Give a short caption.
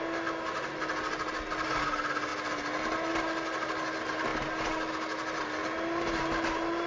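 Electric hand mixer running steadily, its beaters whisking thick chocolate cake batter in a bowl. The motor hum rises a little in pitch now and then.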